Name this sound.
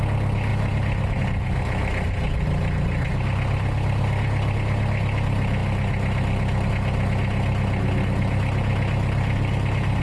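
tractor engine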